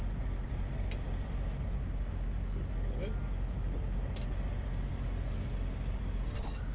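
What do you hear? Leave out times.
Diesel truck engine idling steadily, with a few sharp metallic clicks scattered through.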